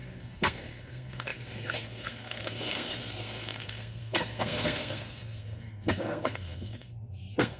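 Sharp, irregularly spaced knocks of a long-handled harvesting chisel striking into the base of oil palm fronds, with a rustle of a cut frond falling about midway.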